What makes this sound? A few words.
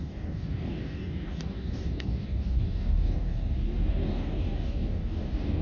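ambient noise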